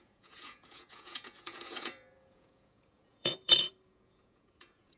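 Threaded metal retaining ring on an electric meat grinder's head rasping in short repeated strokes, about three a second, as it is turned by hand to change the cutting plate. Then two sharp metallic clinks about three seconds in.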